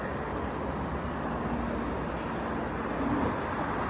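Steady vehicle and traffic noise heard from inside a car: an even hum with no distinct events.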